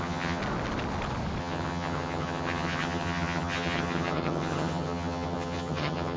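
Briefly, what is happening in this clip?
Snowmobile engine running at speed, with heavy wind rush on the microphone.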